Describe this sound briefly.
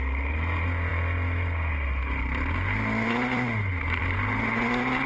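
Pitster Pro 140cc pit bike's single-cylinder four-stroke engine idling.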